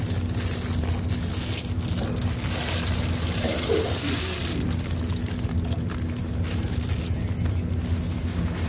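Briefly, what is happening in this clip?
Large pot of water at a rolling boil, a steady rushing hiss.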